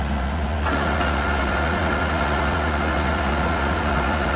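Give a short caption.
Kubota DC-105X combine harvester's diesel engine running steadily while its unloading auger discharges rice into sacks.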